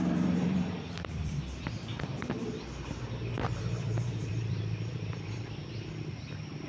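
Steady high-pitched drone of insects in the trees, under a low hum, broken by a handful of sharp clicks about one to three seconds in.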